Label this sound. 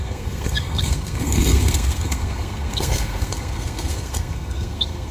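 guineafowl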